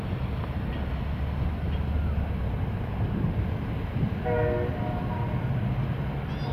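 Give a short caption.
Boeing 777-300ER's GE90-115B jet engines heard from the ground as the airliner climbs away, a steady low rumble.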